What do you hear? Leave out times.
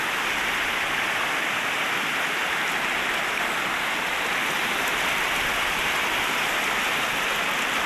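Shallow, fast river rushing over stones and rocks: a steady wash of water noise.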